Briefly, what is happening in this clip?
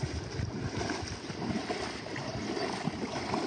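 Fast, continuous splashing and churning of water as a narrow wooden canoe is hand-paddled with a rubber sandal in each hand, stroking quickly on both sides.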